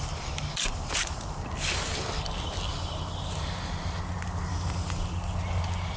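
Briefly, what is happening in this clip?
A shovel digging into soft compost and wood-chip mulch.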